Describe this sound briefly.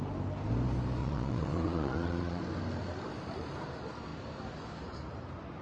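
A large vehicle's engine running close by with a steady low hum.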